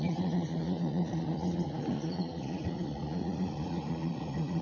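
Butane gas burner of a live steam model locomotive running steadily, a low, even roar with a faint hiss above it.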